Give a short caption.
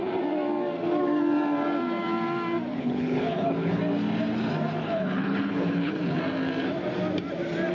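Several Spezialcross autocross buggies with over-1800 cc engines racing together on a dirt track, their engines revving up and down through gear changes, with falling pitch as cars sweep past. Tyres and thrown dirt add a steady noise under the engines.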